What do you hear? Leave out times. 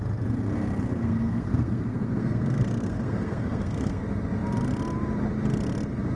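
Quad bike (ATV) engine running steadily.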